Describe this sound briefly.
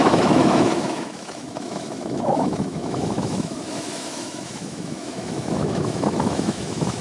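Wind rushing over the microphone, mixed with the hiss of sliding over snow while moving down a ski run.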